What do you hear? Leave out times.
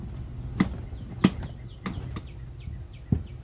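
Pry bar and screwdriver levering the third gear drum loose from a Honda Odyssey automatic transmission: a handful of sharp metal clicks and knocks at uneven intervals, with faint short squeaks between some of them. A steady low hum runs underneath.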